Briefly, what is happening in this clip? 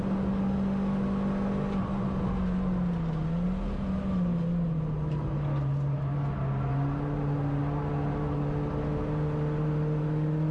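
Mini Cup race car's engine running hard at racing speed.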